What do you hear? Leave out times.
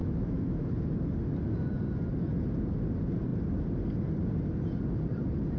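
Boeing 737-800 takeoff roll heard from inside the cabin over the wing: a steady, heavy low roar of the CFM56 turbofans at takeoff thrust together with the rumble of the wheels on the runway.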